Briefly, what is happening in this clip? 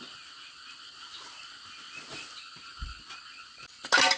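A long knife chopping into fallen banana stems and leaves: about a dozen sharp chops at irregular gaps.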